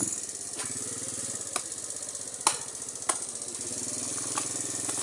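Small quad bike's engine running faintly with an even pulsing, with a few sharp clicks spread through.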